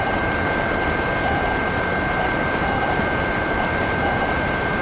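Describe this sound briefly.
Unclebucks Larva large-format 3D printer running: a steady whirring hiss with a steady high whine.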